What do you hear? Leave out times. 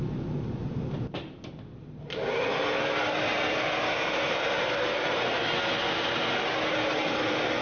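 Handheld hair dryer running steadily on high, blowing through long hair wrapped on a round brush: an even rush of air over a faint steady motor hum.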